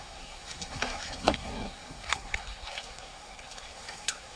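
A small bass is dropped back into the river with a light splash. Then a kayak paddle clicks and knocks against the plastic sit-on-top kayak as it is taken up.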